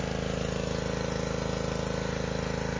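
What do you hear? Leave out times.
Honda engine of a Ryobi gas pressure washer running steadily at high speed while the spray wand hisses.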